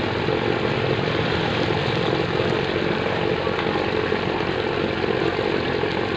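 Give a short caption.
Fish frying in hot oil: a steady, unbroken roar with an even hiss.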